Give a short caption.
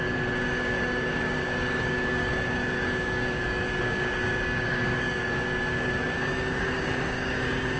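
Motors and propellers of a C-54 model airplane heard from a camera on board: a steady drone of several held tones over rushing wind.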